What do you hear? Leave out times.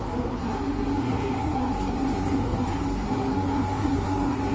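JCB 3DX Xtra backhoe loader's diesel engine running steadily under load while the backhoe digs and dumps soil.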